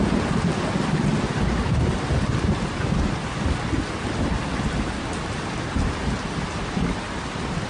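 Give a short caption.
Steady rain falling, with thunder rumbling low.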